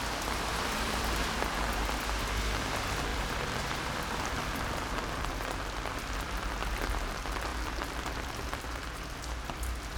tight emptiness between neighboring houses, Maribor - rain
Maribor, Slovenia, 14 August 2014, 10:36